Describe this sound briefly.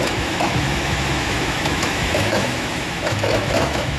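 Plastic toy trucks being handled on a tabletop: a few light clicks and knocks over a steady low hum.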